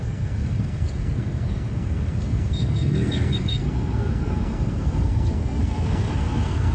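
Road traffic passing close by on a wet city street: a steady low rumble of engines and tyres. A small vehicle's engine goes by about three seconds in, along with a brief run of high chirps, and a faint whine from another passing vehicle follows.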